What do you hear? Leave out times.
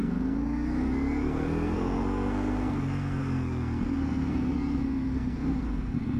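Ducati Multistrada V4 Pikes Peak's 1158 cc V4 engine under way.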